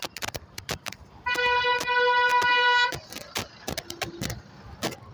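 A vehicle horn sounds one steady blast of about a second and a half, starting about a second in. Short sharp clicks and knocks come and go throughout.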